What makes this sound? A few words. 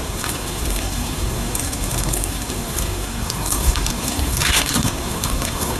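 spoon stirring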